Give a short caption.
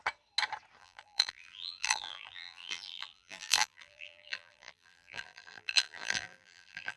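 Steel spanners clinking and clanking against the bolts, differential case and crown wheel of a tractor differential being assembled, in an irregular run of sharp metallic clinks.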